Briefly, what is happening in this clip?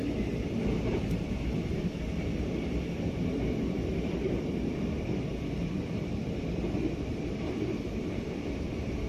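Steady rumble of a train running at speed, heard from inside the passenger carriage.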